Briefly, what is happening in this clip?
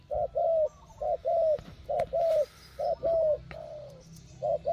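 Spotted doves cooing.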